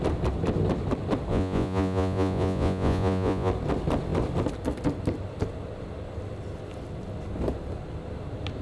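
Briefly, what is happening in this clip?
Rapid, even chopping.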